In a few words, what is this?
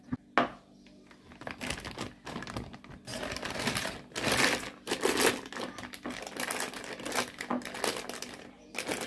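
plastic bag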